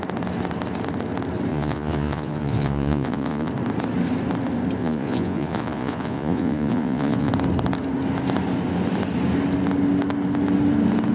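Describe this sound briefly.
Car driving along a road, heard from inside: a steady engine hum whose pitch shifts now and then, over road and tyre noise.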